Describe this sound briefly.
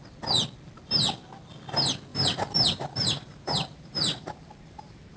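Bird calls.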